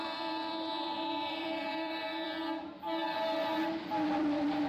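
Express train's locomotive horn sounding one long, loud blast as the train approaches and passes at speed. The horn breaks off briefly about three seconds in, then its pitch drops as the locomotive goes by, with the rushing noise of the passing train rising underneath.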